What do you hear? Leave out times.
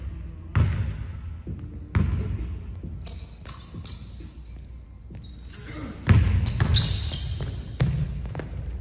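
Basketball bouncing on a hardwood gym floor.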